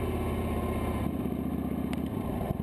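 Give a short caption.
Victory High-Ball's V-twin engine running under way, heard close up from the handlebar, its note rising and falling several times with speed and gear changes.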